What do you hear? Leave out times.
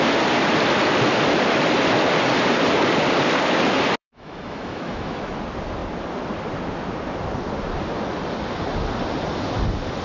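Whitewater of a mountain creek rushing over rocks, loud and steady.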